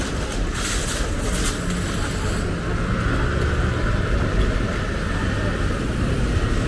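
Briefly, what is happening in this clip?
Busy city street traffic on a wet road: a steady rumble of cars and buses passing.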